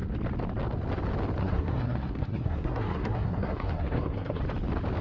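Steady wind rush on the camera microphone over a motorcycle engine running at road speed.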